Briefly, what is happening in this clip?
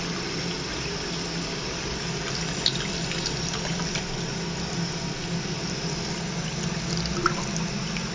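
Bathroom faucet running a thin stream into the sink basin, a steady splashing with a few faint clicks along the way.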